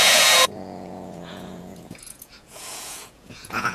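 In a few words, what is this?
hair dryer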